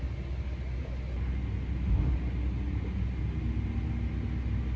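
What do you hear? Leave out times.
Steady low rumble and air hiss inside a Boeing 777-300ER cabin at the gate.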